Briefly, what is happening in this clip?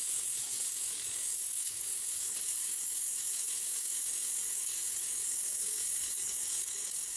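Gas welding torch flame hissing steadily with scattered crackles as it melts aluminum filler rod onto an aluminum motorcycle engine casing.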